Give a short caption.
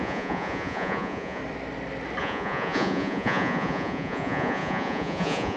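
Sumitomo SH250 long-reach demolition excavator running and working its arm, a steady mechanical rumble with a few sharp knocks and clatters of rubble.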